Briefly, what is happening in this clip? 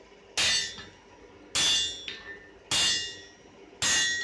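Hand hammer striking a red-hot axe head on a steel anvil.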